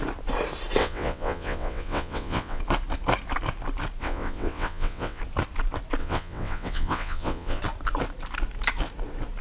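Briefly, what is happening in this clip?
Biting and chewing of a frozen blue ice pop set with basil seeds: continuous crisp crunching with many sharp, irregular cracks as the ice breaks between the teeth.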